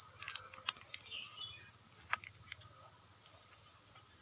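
Steady high-pitched chirring of insects, with a few faint clicks as a rubber ear tip is pushed onto a wired earphone.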